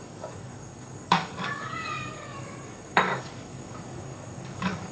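Empty glass bottles clinking as they are handled and set down. A sharp clink about a second in rings on with a glassy tone, another clink follows around three seconds, and a lighter one comes near the end.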